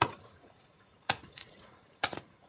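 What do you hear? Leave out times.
Machete chopping cassava stems into short planting cuttings: sharp, irregular strikes, often two in quick succession.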